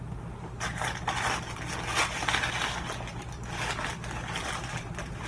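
Rustling, scraping handling noise as a canvas sneaker is turned over in the hands. It comes in two stretches, the first starting about half a second in and the second about three and a half seconds in, over a steady low hum.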